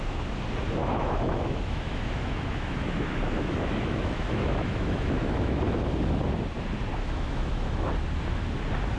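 Loud wind buffeting the microphone from a moving car, a rushing noise that swells and dips.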